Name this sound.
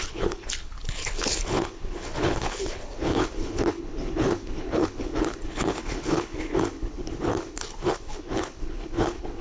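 chewing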